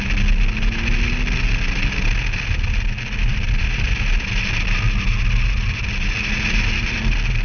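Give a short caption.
A BMW sedan's engine being driven hard through a cone course.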